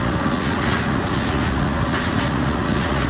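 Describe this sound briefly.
Inline flexo printer slotter machine running, feeding corrugated board sheets along its conveyor.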